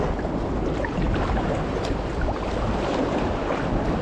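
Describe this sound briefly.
Sea water sloshing and splashing around a sea kayak as it is paddled along, with irregular splashes from the paddle strokes.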